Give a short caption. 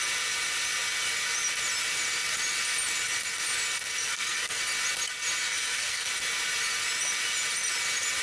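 Steady high hiss, with a few light clicks and rustles from wires and electrical tape being handled.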